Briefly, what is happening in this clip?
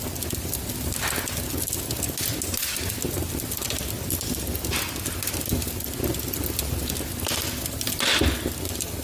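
Wood fire burning in a closed fireplace insert, crackling with irregular sharp pops over a low steady rush, a few pops much louder than the rest.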